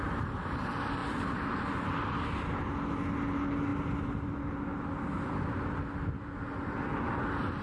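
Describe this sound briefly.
Boeing 767-200F freighter's jet engines running at taxi idle.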